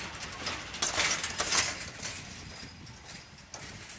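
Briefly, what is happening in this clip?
Empty narrow-gauge coal wagons rolling slowly past at track level, their wheels and bogies clicking and clanking over the rail joints.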